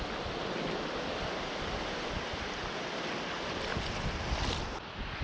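Small surf breaking and washing up the sand close by, with wind buffeting the microphone.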